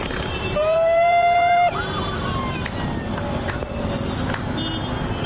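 A loud, horn- or siren-like tone held for about a second, rising slightly in pitch, over steady traffic noise, followed by a fainter tone sliding downward.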